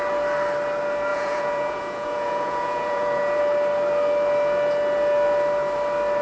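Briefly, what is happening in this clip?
Demolition warning siren holding a steady, unwavering tone over constant outdoor noise: the warning that the explosive blast to bring down the building is imminent.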